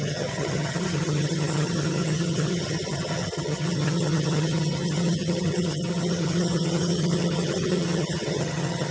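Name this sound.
motorcycle engine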